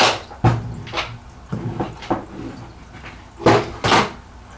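Makeup products clattering in a storage bin as they are put away and knocked over: a string of separate knocks, the two loudest close together near the end.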